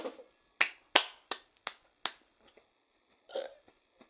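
Five sharp finger snaps in an even rhythm, about three a second, beginning about a second in. A tail of laughter is heard just before them, and a short vocal sound comes near the end.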